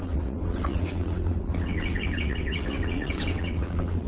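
Outdoor ambience with birds calling: a rapid run of repeated chirps about two seconds in that lasts over a second, and a few short falling notes, over a steady low rumble.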